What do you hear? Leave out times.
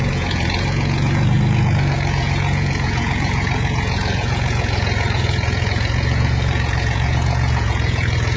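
Chevrolet Blazer's engine running at low revs under load as the truck crawls up a wet rock ledge, the revs rising and falling with a few louder pushes.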